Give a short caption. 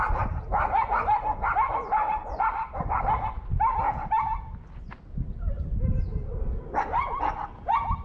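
Dogs barking rapidly at a neighbour's dog, a territorial warning. The barking comes in long bouts.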